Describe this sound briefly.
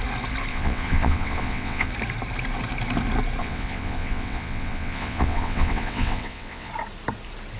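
Water rushing and splashing along the hull of a Hobie Adventure Island sailing kayak under sail.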